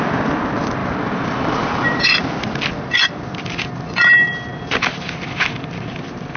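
Three sharp knocks of a plastic flowerpot being handled, about a second apart, each ringing briefly, the third the loudest, followed by a few lighter taps. A rushing background noise fades away before them.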